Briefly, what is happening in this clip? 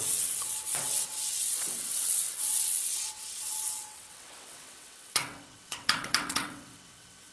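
Clicks and scraping, rubbing noise from a finger pressing and working at the buttons of a lift's control panel.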